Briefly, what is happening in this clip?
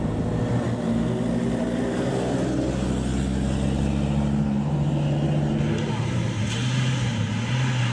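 Off-road 4x4 engines running.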